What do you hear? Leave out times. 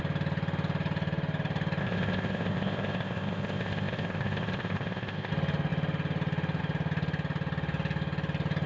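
Motorboat engine running loud and steady at an even speed.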